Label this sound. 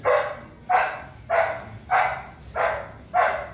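dog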